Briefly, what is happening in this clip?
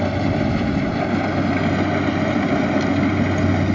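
Kubota combine harvester's diesel engine running at a steady hum.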